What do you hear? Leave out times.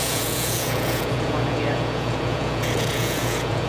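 Pneumatic drum sander running with a steady motor hum, while small wooden intarsia pieces are pressed against the sanding sleeve to shape them. The rasping sanding noise comes and goes in spells as each piece touches the drum and is pulled away.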